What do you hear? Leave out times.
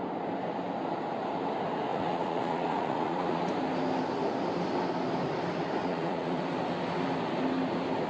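São Paulo Metro Line 2 subway train pulling into an underground station platform.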